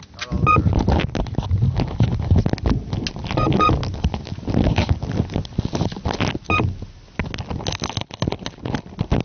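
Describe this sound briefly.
Handling noise on an iPod's built-in microphone as it is held and fixed onto an RC model plane: irregular knocks, scrapes and rubbing, with low rumbling.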